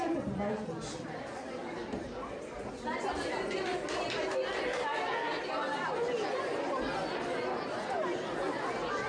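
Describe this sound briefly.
Indistinct talk of several people at once in a large room, overlapping voices with no clear words.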